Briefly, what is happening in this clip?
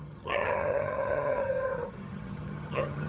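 Dogs barking.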